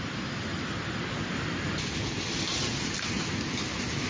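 Steady low background rumble of outdoor ambience, with a few faint clicks in the second half.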